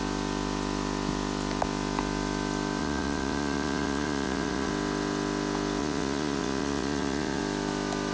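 Aquarium air pump driving sponge filters, running with a steady hum, with a few faint clicks about one and a half seconds in.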